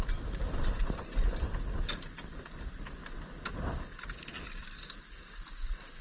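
Wind rumbling on the microphone, with scattered clicks, knocks and rattles as spearguns and dive gear are handled in a pickup truck's bed.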